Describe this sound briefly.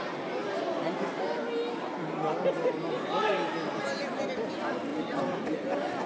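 Crowd of spectators chattering in a large hall: many overlapping voices at a steady level, with no single voice standing out.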